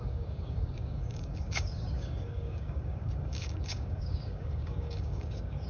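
Outdoor ambience: a steady low rumble with faint bird chirps. A sharp tick comes about one and a half seconds in, and two quick high swishes come about three and a half seconds in.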